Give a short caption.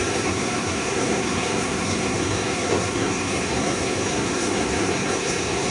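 A steady hum made of several fixed tones, unchanging throughout.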